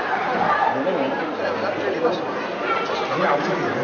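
People talking in a hall, voices overlapping in continuous chatter.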